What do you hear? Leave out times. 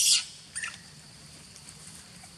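Young macaque screaming in high-pitched, wavering squeals.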